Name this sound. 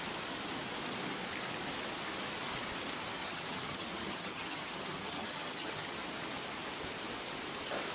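insect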